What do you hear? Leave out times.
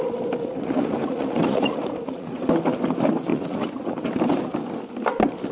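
Mountain bike rolling fast down a dirt forest trail: tyre noise on the dirt with the bike rattling and knocking over roots and bumps, heard through a handlebar-mounted camera.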